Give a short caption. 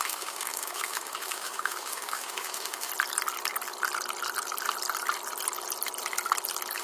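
Water trickling and splashing steadily as it cascades down the tiered basins of a small resin tabletop waterfall fountain.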